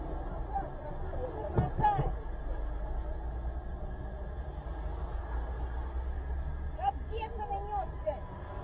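Indistinct voices coming and going over a low, steady rumble, heard inside a stationary car.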